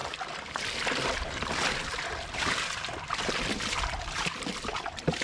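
Water splashed repeatedly by hand over a plastic toy dump truck, sloshing and splattering as it washes wet sand out of the truck's bed.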